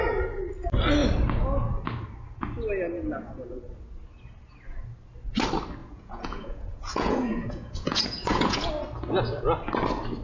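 Tennis balls struck by rackets in a doubles rally: three sharp pops about a second and a half apart, from about five and a half seconds in, the last the loudest. Players' voices are heard before and after the shots.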